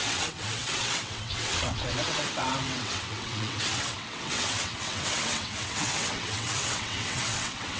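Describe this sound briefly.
Freshly milled rice being winnowed on flat round woven bamboo trays.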